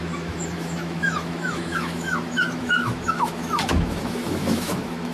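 An 8-week-old golden retriever puppy whimpering from inside a cardboard box: a run of about nine short, high squeaks, each falling in pitch, about three a second. About four seconds in comes a sharp knock as the box flaps are pulled open.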